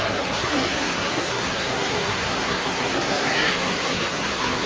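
Loud, steady rushing of whitewater rapids on a rocky river, an even wash of water noise that does not change.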